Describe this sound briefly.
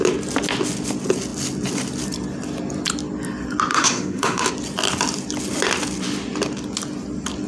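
A person chewing food close to the microphone.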